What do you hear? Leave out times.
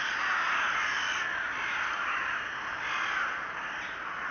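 A large winter roost of hooded crows and rooks, many birds cawing at once in a dense, unbroken chorus of overlapping calls.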